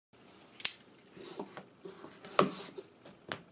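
Folding pocket knife cutting the seal on a cardboard box: light scraping with three sharp clicks, about half a second in, past the middle and near the end.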